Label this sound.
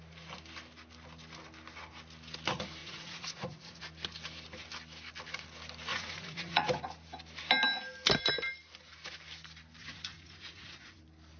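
impact wrench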